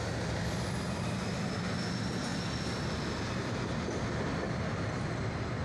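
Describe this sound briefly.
A freight train top-and-tailed by two Class 56 diesel locomotives passing close by, their Ruston V16 diesel engines running with wheels clattering over the rails.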